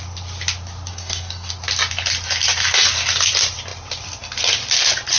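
Foil wrapper of a Japanese Pokémon card booster pack crinkling and tearing as it is opened by hand: an irregular run of sharp crackles, loudest about three seconds in and again just before the end.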